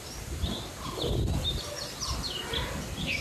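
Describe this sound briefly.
Birds chirping at a bulbul nest.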